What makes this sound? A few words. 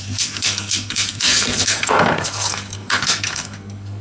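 water spurting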